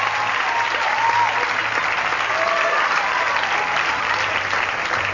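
Audience applauding steadily in a theatre after a ballet solo, with a few voices calling out over the clapping.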